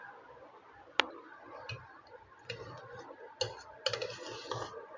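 Clicks and scrapes of cake-decorating utensils against a metal turntable and a steel bowl of whipped cream: one sharp click about a second in, then a string of taps and scraping as cream is handled.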